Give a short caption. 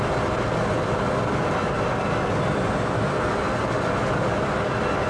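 Steady in-cabin driving noise of a Citroen Ami electric car on a wet road: a constant rush of tyre and road noise with a few faint steady tones in it.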